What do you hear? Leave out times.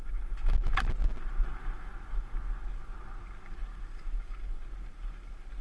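Mountain bike riding over a dirt singletrack as heard from a bike- or helmet-mounted action camera: a steady low rumble of wind and tyre noise on the microphone, with scattered knocks and rattles from the bike over bumps.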